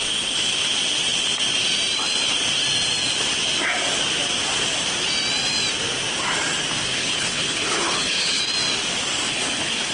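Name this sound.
human breathing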